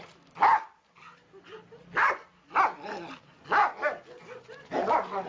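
A dog barking, about six sharp barks at uneven intervals.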